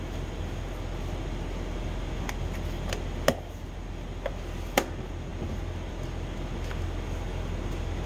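Plastic retaining clips of a 2021 BMW X7 rear door trim piece popping loose as it is pulled off by hand: a few sharp clicks, the two loudest about a second and a half apart in the middle, over a steady low background hum.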